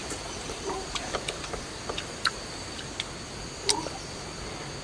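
Close-up eating sounds of a roasted chicken being bitten and chewed: irregular short wet smacks and clicks of lips and teeth on the meat, the loudest about four seconds in. A steady high insect drone runs behind.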